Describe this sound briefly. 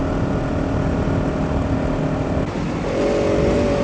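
Husqvarna 701's single-cylinder engine with an aftermarket Barrett muffler, running at a steady cruise under wind rush on a helmet-mounted camera.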